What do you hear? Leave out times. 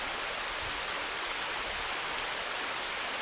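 Small mountain waterfall spilling in thin streams down a steep rock face: a steady, even rush of falling water.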